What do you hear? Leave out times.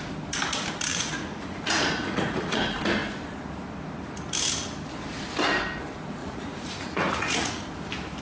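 Ratchet wrench clicking and metal tools clinking as bolts are undone on a BMW 2.0-litre diesel engine on an engine stand.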